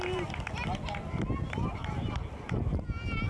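Voices calling out across an outdoor soccer field, over a steady low rumble.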